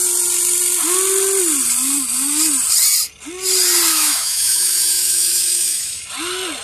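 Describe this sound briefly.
Small electric motors and gearboxes of a Huina 1593 RC excavator whining as the arm and bucket work. The pitch rises and falls and stops and starts in short runs, cutting off abruptly a few times.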